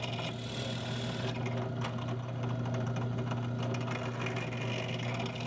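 Benchtop drill press running with a steady motor hum while a countersink bit bores pilot holes into a sapele wood molding. The cutting adds a higher hiss in stretches.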